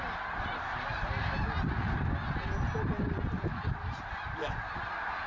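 A huge flock of snow geese calling in flight, a dense, unbroken din of many overlapping honks. A low rumble underneath swells about one and a half seconds in.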